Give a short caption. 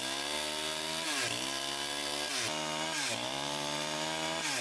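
Chainsaw cutting into a very large log.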